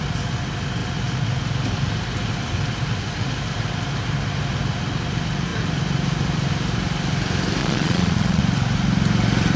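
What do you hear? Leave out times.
A motor vehicle engine running steadily, a continuous low hum that swells slightly and eases again without stopping.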